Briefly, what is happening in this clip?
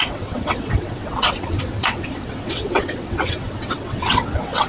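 Close-miked chewing of rice and fish curry eaten by hand.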